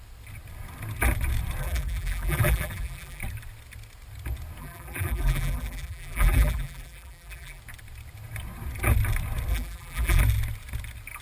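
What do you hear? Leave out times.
Single scull being rowed at a steady, low stroke rate, heard close up from the stern.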